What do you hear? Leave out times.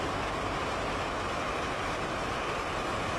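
Hurricane wind and rough, choppy water.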